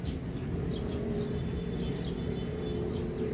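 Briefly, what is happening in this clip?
Small birds chirping, short high calls repeated many times, over a steady low background rumble.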